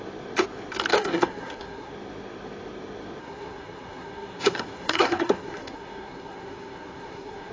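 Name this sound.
clicking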